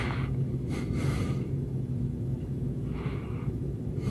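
A person breathing close to the microphone: several short breaths, about one every second or so, over a faint low steady hum.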